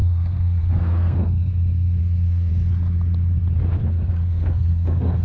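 Tohatsu 20 hp outboard motor running steadily at speed, pushing an inflatable boat through choppy water, with water rushing along the hull and wind buffeting the microphone.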